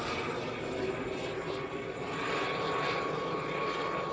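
Helicopter flying overhead with twin rotor blades: a steady rotor and engine drone with a thin, steady whine above it.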